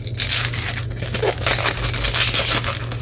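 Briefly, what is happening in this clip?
Foil wrapper of a Topps Big League Baseball trading-card pack being crinkled and torn open by hand.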